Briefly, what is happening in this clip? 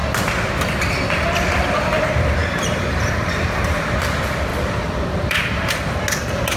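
Badminton rackets hitting a shuttlecock.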